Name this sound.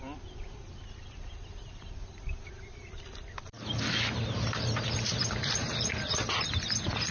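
outdoor ambience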